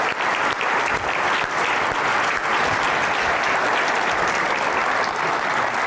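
Audience applauding in a large hall, a steady dense clapping.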